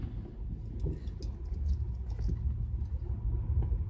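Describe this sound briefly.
The 1977 Camaro's 350 V8 idling, a steady low rumble heard from the back seat, with light clicks and rustles as someone moves about at the open passenger door.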